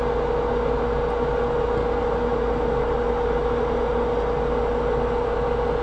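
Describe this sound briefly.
A steady machine-like hum: one constant mid-pitched tone with a few fainter tones over an even hiss, unchanging throughout.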